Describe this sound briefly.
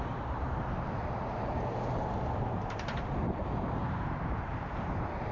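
Road traffic: cars driving past on a busy street, a steady rush of engine and tyre noise with a low engine hum.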